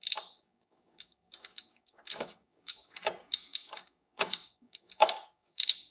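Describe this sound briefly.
Flat-blade screwdriver working the throttle position sensor's mounting screws on a throttle body: a string of small, irregular metal clicks and scrapes.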